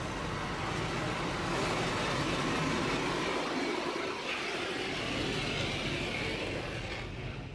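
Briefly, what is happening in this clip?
High-pressure rinse water from an automatic car wash spraying over an SUV, heard from inside the cabin as a steady rushing hiss over a low machinery hum.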